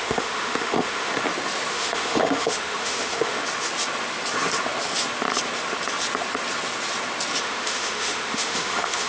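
Chinese painting brush dabbing and stroking ink onto absorbent paper: scattered short taps and scratchy rubs, the loudest a cluster nearly two and a half seconds in, over a steady faint hiss.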